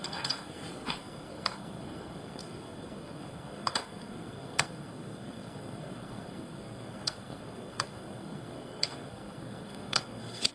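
Scattered single clicks of laptop keys and a mouse button, about a dozen at irregular intervals over a faint steady hiss.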